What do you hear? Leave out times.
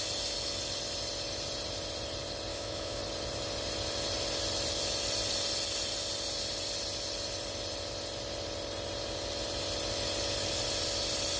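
Compressed-air gravity-feed paint spray gun hissing as it lays on a coat of 2K high build primer.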